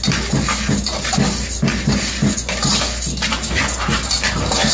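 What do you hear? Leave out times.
A metal spoon stirring and scraping rice as it toasts in an aluminium pot, a fast run of scrapes and clinks against the pot.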